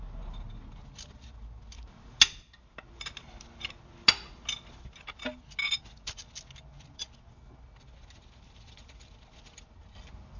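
Sharp metallic clinks and taps of a long socket extension and wrench against a transmission output flange and its center bolt. The two loudest come about two and a half and four and a half seconds in, with lighter clicks until about seven seconds in.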